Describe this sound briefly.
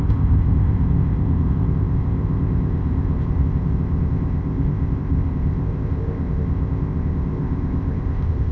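Cabin sound of a Boeing 737 MAX 8 landing, heard from a window seat over the wing: a steady rumble of airflow and the CFM LEAP-1B engines with a faint engine tone, from short final through touchdown and onto the rollout.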